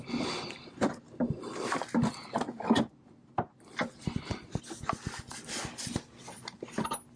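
Steel pry bar levering and scraping at the joint between a Perkins 4-108 marine diesel's bellhousing and its transmission, with irregular metal clicks and knocks. The transmission is stuck fast on a stud and won't slide off.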